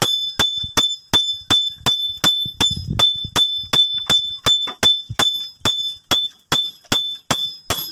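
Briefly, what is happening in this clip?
Hand hammer striking red-hot leaf-spring steel on a steel anvil block, forging a cleaver blade.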